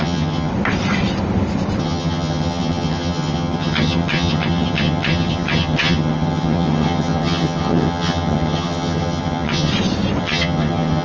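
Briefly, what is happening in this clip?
Chalk writing on a chalkboard: irregular sharp taps and short scratching strokes of the chalk, over a steady low hum.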